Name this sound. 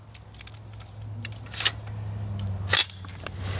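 rifle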